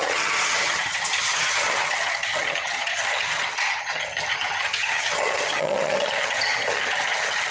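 A thin stick stirring PU wood finish in a plastic jug: continuous uneven scraping and swishing against the jug, with one sharper knock about five and a half seconds in.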